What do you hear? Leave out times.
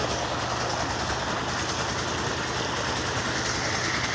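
Tubewell pump engine running steadily while its water gushes into the concrete tank.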